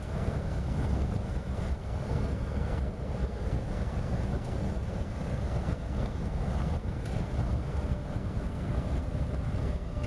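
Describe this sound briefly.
0.5 t/h (300,000 kcal/h) biomass sawdust burner test-firing, its blower and open flame jet making a steady low rushing noise.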